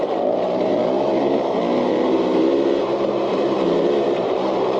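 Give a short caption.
KTM dirt bike engine under race throttle, its pitch rising and falling again and again as the rider rolls on and off the throttle and shifts, with the rush of riding over the track underneath.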